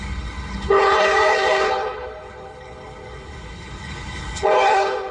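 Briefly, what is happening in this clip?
Air horn of CSX GE diesel locomotives on a light engine move, sounded for a grade crossing as they approach: about seven blasts, long and short.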